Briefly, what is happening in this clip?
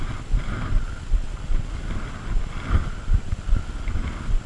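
Wind buffeting the microphone in uneven low gusts.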